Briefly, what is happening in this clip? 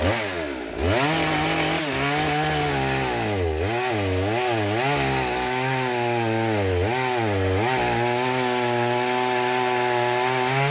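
Echo CS-800P 80cc two-stroke chainsaw idling steadily.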